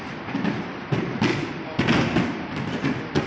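Hands, feet and bodies of several people landing on judo tatami mats during flips and rolls: about ten sharp, irregular thuds and slaps that echo in a large hall.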